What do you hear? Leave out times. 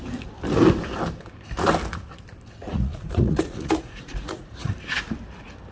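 Thin lauan plywood roof decking being pulled up and torn away from the motorhome roof's glued-on styrofoam core: a string of irregular ripping and cracking sounds.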